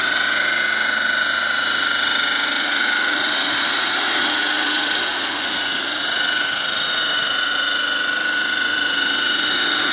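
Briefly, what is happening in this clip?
Radio-controlled scale model Boeing Vertol 234 tandem-rotor helicopter spooling up.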